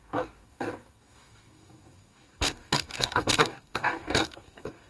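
Handling clatter: two light knocks, then about two seconds of sharp metallic clinks and knocks a little past halfway.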